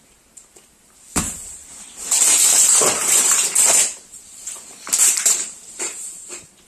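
A snack bag crinkling and rustling in several crackly bursts as a hand rummages in it, starting with a soft thump about a second in.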